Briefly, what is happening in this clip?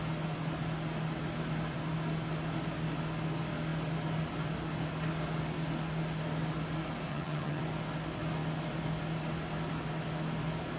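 Steady machine hum with a low tone throughout, like a fan or air conditioner running in a small room. A few sharp clicks come close together late on.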